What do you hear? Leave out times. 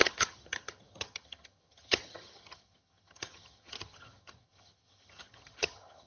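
Plastic Rubik's cube covered in Lego-style bricks being turned by hand: rapid, irregular clicks and clacks of the layers rotating and the bricks knocking together, with a few short pauses.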